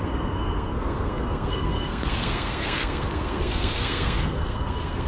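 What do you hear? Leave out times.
Mountain bike rolling along a dirt trail, with steady wind rumble on the camera microphone and tyre noise.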